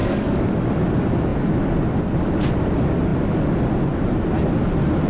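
Loud, steady airliner cabin noise: the low rumble and rush of the engines and airflow.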